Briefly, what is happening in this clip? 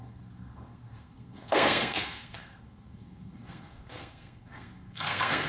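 Large thin plastic sheets being handled.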